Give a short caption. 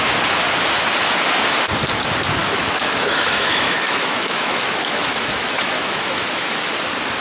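A rocky mountain stream rushing over stones, a steady hiss of water.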